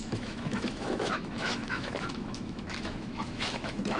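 A German Shepherd panting, with many short taps and clicks scattered through it.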